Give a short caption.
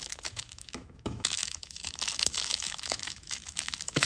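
Hands opening snack packaging: a cardboard box torn open and handled, with sharp clicks and tearing.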